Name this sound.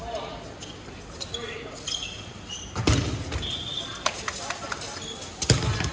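dodgeball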